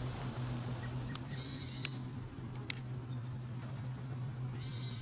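A steady high insect trill, like an evening chorus of crickets, with a low steady hum beneath it and two sharp clicks near the middle.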